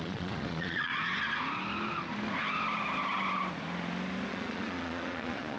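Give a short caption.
Two drag cars, a Fox-body Ford Mustang and a red muscle car, launching off the line. The engines rumble.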